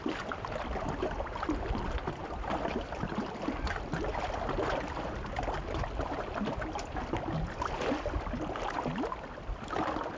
Misery Bay, Manitoulin Island, ON, Canada - Misery Bay summer midday
Warm summer day at Misery Bay. Waves on rocky shoreline. Zoom H2n with EQ/levels postprocessing.